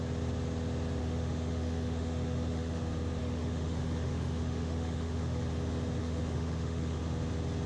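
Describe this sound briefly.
Small high-wing plane's engine and propeller heard from inside the cabin in level flight: a loud, unchanging drone with several steady tones over a rumble and hiss.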